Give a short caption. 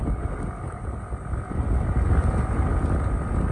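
Yamaha sport motorcycle's engine running at highway cruising speed, its note holding steady and creeping slowly higher, under heavy wind rush on the microphone.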